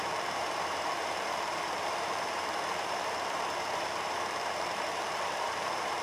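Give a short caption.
Film projector running: a steady, unchanging mechanical whir with a constant high tone.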